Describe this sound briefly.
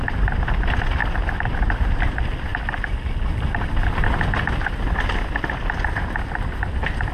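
Mountain bike riding fast down a dirt trail: a continuous rumble of tyres over dirt, with rattling from the bike and wind buffeting the microphone.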